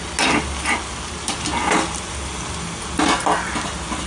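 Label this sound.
kitchen utensils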